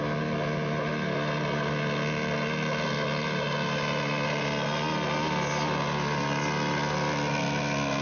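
Honda CRF 450 single-cylinder four-stroke motocross engine held at steady high revs as the bike skims across the water. The sound cuts off abruptly near the end.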